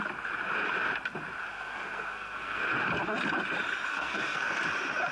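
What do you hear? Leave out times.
On board a small open boat at sea: a steady drone with water and wind noise, and scattered knocks of a heavy catch and ropes being handled in the hull.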